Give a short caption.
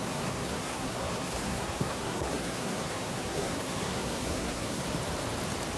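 Steady heavy rain, heard from inside a car.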